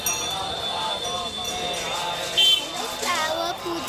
Soundscapes > Other
Loud India (Flower Please) Uttranchal India Rishikesh Swargashram
Sound recorded in India where I explores the loudness produced by human activity, machines and environments in relation with society, religion and traditional culture.